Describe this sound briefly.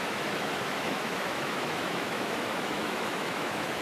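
Forest creek rushing and splashing over rocks and small cascades, a steady rush of water.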